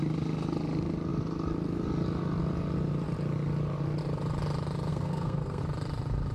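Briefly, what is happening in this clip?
Twin-engine jet airliner climbing out overhead after takeoff.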